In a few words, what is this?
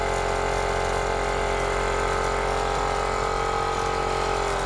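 hot-air dryer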